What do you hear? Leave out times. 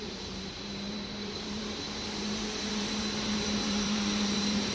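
Stadler FLIRT 1 electric multiple unit pulling out, its traction drive giving a steady low hum with a faint high whine, growing louder as it nears.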